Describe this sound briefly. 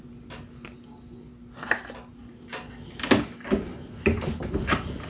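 Light clicks and knocks from working an RCBS single-stage reloading press: brass cartridge cases set into the shell holder and the ram raised and lowered to seat bullets. The taps come irregularly over a faint steady hum.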